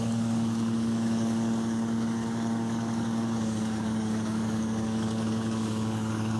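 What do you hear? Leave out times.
Small engine running steadily to drive a rice thresher.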